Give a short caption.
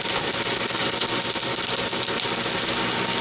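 Dumplings sizzling and crackling in oil in a frying pan while silicone tongs shift them about.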